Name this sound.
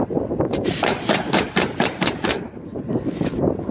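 nail gun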